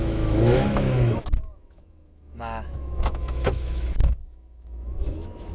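Car engine running at low revs, heard from inside the cabin; the hum fades out for about a second in the middle and comes back. Two loud sharp knocks, about one and a half seconds in and about four seconds in, are the loudest sounds.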